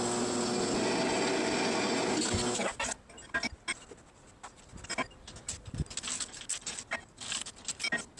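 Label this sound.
drill press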